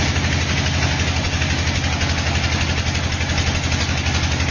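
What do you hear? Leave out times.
Band sawmill running steadily with a deep, even hum, its blade sawing lengthwise through a bayur log.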